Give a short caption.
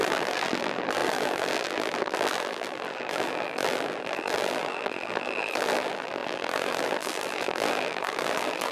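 Many fireworks going off at once, rockets and firecrackers cracking and banging from all around in a dense, unbroken barrage, typical of mass private New Year's Eve fireworks across a city.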